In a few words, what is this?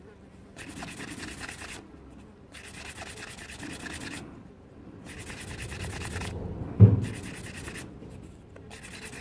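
scrubbing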